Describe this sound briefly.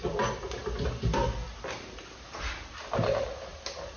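Scattered light clicks and knocks of kitchen containers and utensils being handled on a countertop.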